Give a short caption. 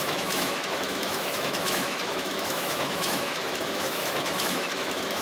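Heidelberg Original cylinder die-cutting press running: a continuous mechanical clatter with a sharp clack that repeats at a regular rhythm with each machine cycle.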